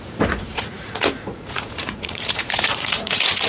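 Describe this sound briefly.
A foil Panini Select trading-card pack being torn open and crinkled.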